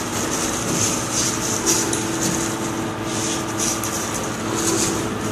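Rubber wiper blade scraping and swishing in short irregular strokes as it spreads epoxy resin over cracked solar-panel glass, over a steady low hum.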